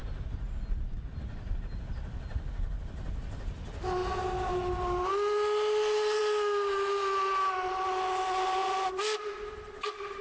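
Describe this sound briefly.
A low rumble.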